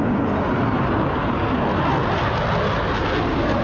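Loud, steady engine noise of an F-35C Lightning II fighter jet flying overhead.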